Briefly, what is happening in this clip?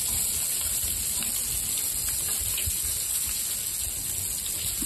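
Bacon sizzling on a smoker's steel flat-top griddle: a steady high frying hiss, with scattered light clicks and knocks as tongs work the strips against the metal.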